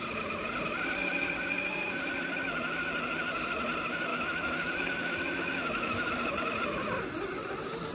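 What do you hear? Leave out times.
Small electric winch on an RC crawler whining as it reels in its line, dragging a stuck scale truck through deep snow.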